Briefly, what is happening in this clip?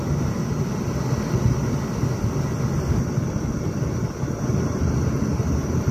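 Twin-tip gas brazing torch burning with a steady rush of flame as it heats a copper refrigerant pipe joint for an AC leak repair, with a thin high hiss over it.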